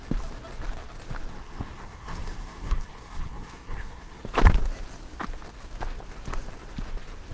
path of seasons, august forest, piramida - walking poem
walking, uttering, almost dark, light rain, drops, squeaking umbrella
Maribor, Slovenia, 12 August 2014, 21:17